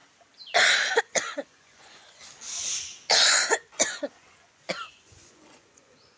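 A woman with a bad cough coughing hard twice, about two and a half seconds apart, each loud cough followed by one or two weaker ones.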